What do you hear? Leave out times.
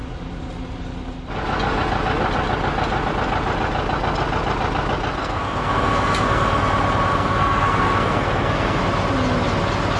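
A vehicle engine running steadily.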